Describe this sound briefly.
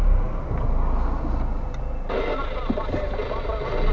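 Engine and road rumble inside a car's cabin, picked up by a dashcam as the car creeps forward in traffic.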